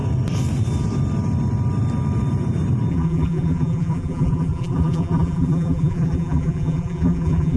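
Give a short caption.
Cabin noise of an ATR 72 turboprop airliner on approach: a loud, steady deep rumble of the engines and propellers, with a faint steady whine above it.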